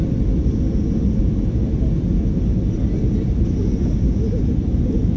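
Steady rumble of an airliner's engines and rushing air, heard from inside the passenger cabin during the descent to land.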